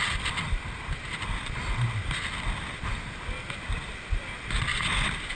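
Wind rumbling on an action camera's microphone, with scattered small clicks and rustles, a few louder ones about four and a half seconds in.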